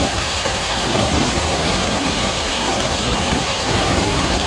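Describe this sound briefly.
Steady rush of water from a concrete arch dam's curtain-like ('sudare') spillway release, several jets pouring down the curved dam face.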